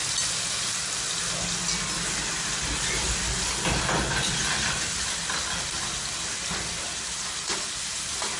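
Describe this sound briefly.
Peeled eggplant cubes frying in oil in a metal wok: a steady sizzle that slowly grows quieter. A metal spatula scrapes and clicks against the wok now and then as they are stirred.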